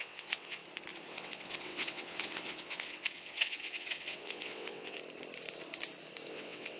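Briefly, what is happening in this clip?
Crackling and rustling from a small wood cooking fire and dry leaves and twigs being handled.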